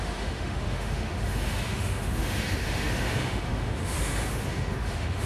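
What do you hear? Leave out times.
A freight train rolls past close by, its hopper and tank cars' wheels clicking over the rail joints with some flange squeal.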